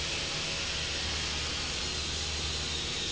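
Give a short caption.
Hypertherm Powermax65 plasma cutter on a CNC table cutting sheet steel: a continuous loud hiss of the plasma torch and its cutting air.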